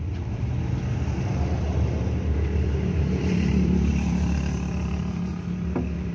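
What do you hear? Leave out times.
An engine running steadily with a low, even hum.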